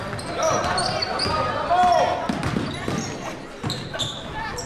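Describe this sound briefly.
Basketball game sounds in a reverberant gym: a ball dribbling, sneakers squeaking and players and spectators calling out.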